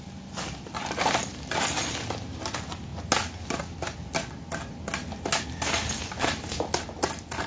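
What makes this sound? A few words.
trowel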